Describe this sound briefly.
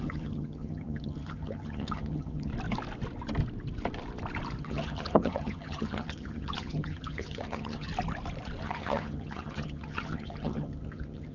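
Water lapping and sloshing against the hull of a small outrigger fishing boat, with many light knocks and clicks, over a steady low hum.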